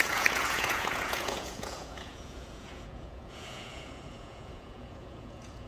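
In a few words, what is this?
applause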